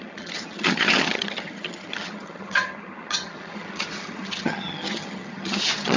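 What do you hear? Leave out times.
Dry wood chips (a mix of mesquite, hickory, apple and maple) rustling and crackling as they are scooped by hand from crinkly bags into a smoker's metal chip-loader tube.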